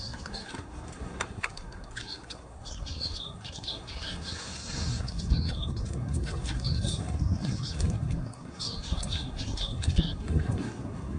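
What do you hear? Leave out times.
Small songbirds at a seed feeder, chirping and calling in a busy mix of short, high notes. Wings flutter now and then.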